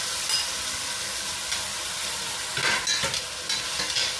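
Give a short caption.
Shrimp frying in butter in a stainless steel pan, sizzling, while a spoon stirs them and clicks against the pan at irregular moments.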